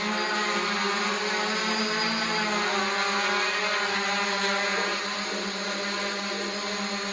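DJI F550 hexacopter's electric motors and 8x4.5 propellers buzzing steadily in a hover, with a thin high whine above the buzz. The pitch dips slightly about two and a half seconds in.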